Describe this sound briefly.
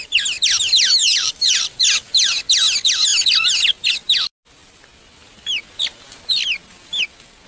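Baby birds chirping.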